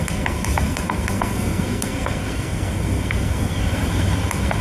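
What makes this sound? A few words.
button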